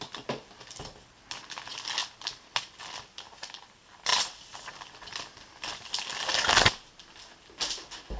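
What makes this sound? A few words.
plastic wrap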